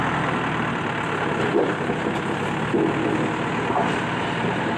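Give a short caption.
Steady engine running sound for a backhoe loader, with low hum tones that shift a few times.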